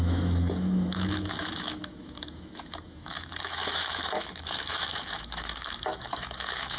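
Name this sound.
plastic packaging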